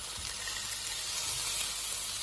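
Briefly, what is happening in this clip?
Salmon fillets sizzling steadily in hot oil in a frying pan with its lid off.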